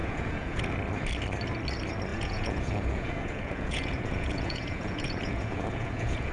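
Steady rolling and wind rumble of a bicycle riding along a paved path, picked up by an action camera mounted on the bike, with a few sharp rattling clicks from bumps, the loudest about three and a half seconds in.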